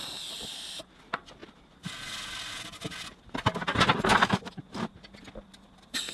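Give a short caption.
Pulsed TIG welding arc on stainless steel: a steady hiss with a fast, even pulsing, stopping and starting several times.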